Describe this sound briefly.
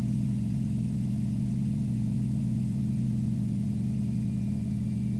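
Turbocharged Ford Focus ST's 2.0 EcoBoost four-cylinder with an MBRP exhaust, idling steadily with the car standing still, heard from inside the cabin.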